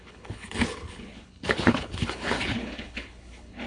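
Cardboard box and packaging being handled: scattered rustles, scrapes and light knocks as a battery pack is lifted out.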